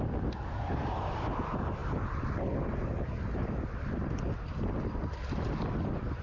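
Wind rushing over the microphone of a moving road bike: a loud, fluttering low rumble.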